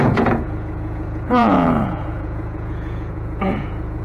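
Engine idling steadily, with a loud quick run of knocks and clanks right at the start. About one and a half seconds in, a man's falling groan-like exclamation, and a brief short cry near the end.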